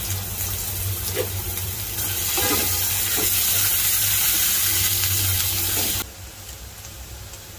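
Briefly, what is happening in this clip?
Sliced onions sizzling in hot oil in a wok.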